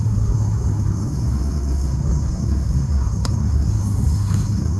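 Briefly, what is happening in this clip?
Kayak under way on the water.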